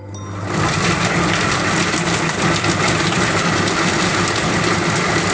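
A couple of short beeps from a Monsieur Cuisine Smart kitchen machine as its blade starts. The blade winds up over about a second and then runs steadily at speed 5, chopping beetroot, carrot, parsley root and leek in the bowl.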